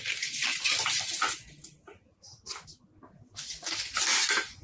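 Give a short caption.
Paper rustling and crinkling in repeated short bursts as a folded paper user manual is unfolded and its pages handled.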